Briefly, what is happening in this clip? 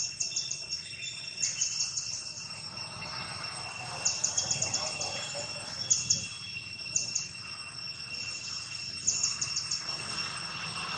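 Insects making a steady high drone.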